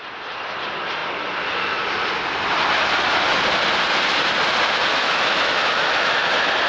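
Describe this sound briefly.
Japan Airlines Boeing 787-8 with GEnx turbofan engines on its landing roll just after touchdown.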